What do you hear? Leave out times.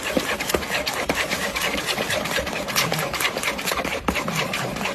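Cake batter being stirred quickly by hand with a spatula in a plastic mixing bowl.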